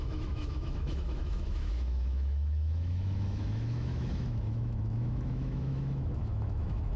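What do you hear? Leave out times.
Engine of a hopped-up 1972 Ford Pinto drag car, heard from inside the cabin while driving.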